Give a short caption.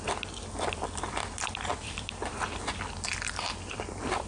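Close-miked mouth chewing a big mouthful of sticky rice and spicy minced tilapia larb, with many irregular wet clicks and crackles.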